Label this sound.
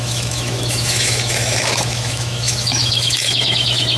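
songbird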